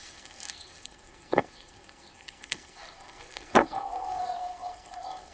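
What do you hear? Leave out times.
Hens clucking faintly.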